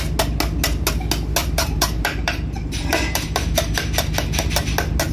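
Steel scraper chipping hardened concrete off the steel plate of a concrete cube mould: quick, even scraping strokes, about five a second.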